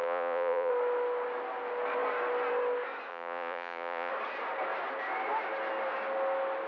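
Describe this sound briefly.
Radio receiver static with several steady heterodyne whistles sliding in and out.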